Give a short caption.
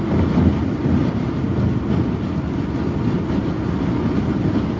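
Steady low road and tyre rumble heard inside a car's cabin while it cruises at freeway speed.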